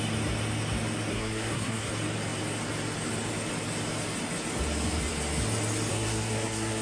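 Loud, steady drone of a running machine with a low hum underneath; a deeper hum joins briefly about four and a half seconds in.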